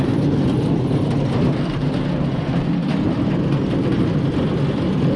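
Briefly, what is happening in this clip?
Ear corn elevator running with a loud, steady mechanical clatter as ears of corn ride up its chain into a corn crib.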